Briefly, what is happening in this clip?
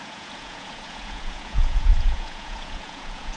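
Steady rushing of a flowing stream.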